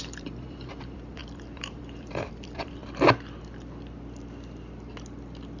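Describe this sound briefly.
Close-up eating sounds of a person working on rotisserie chicken: scattered wet mouth clicks and chewing.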